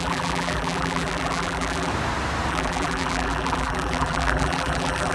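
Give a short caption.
City road traffic.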